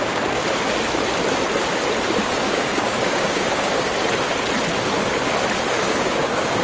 Morphagene Waterfall Reel
The latest in our series of Noise Reels for the Morphagene, this is a collection of waterfall sounds captured with a Zoom H6 from a variety of locations along Skinny Dip Falls in western North Carolina.
The Splices on the Reel have been arranged in terms of intensity: starting with a tiny drip and ending with a massive roar.
Experiment and have fun!
Other Reels in our Noise series: